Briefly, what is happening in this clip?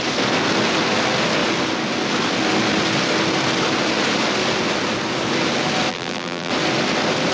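Motorboat running on open water.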